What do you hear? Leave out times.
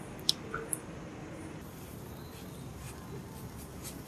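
Hot charcoal crackling under chicken kebab skewers.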